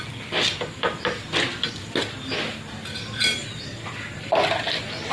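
Irregular light knocks and metallic clinks from hand tools working a cellular-concrete block out of its wooden mould: a hammer tapping the mould boards and a trowel scraping and clinking. One knock about four and a half seconds in is louder than the rest.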